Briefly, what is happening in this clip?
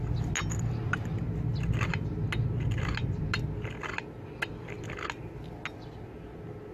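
Glass bottle clinking and knocking against a steel anvil block: about fifteen sharp, irregular clinks.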